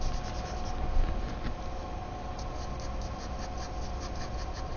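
Soft pastel stick scratching on drawing paper in quick, short back-and-forth strokes, pausing for about a second and a half partway through, over a faint steady hum.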